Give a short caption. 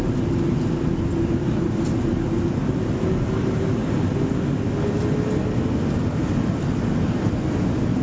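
Airbus A300-600 airliner cabin noise on approach with flaps out: a steady rush of engine and airflow noise.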